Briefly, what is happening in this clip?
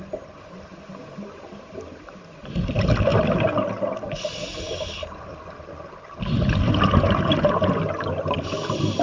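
Scuba diver breathing through a regulator underwater.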